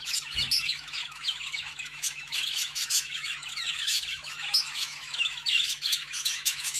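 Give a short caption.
Cockatiels chirping and squawking in a rapid, nearly unbroken stream of short high calls.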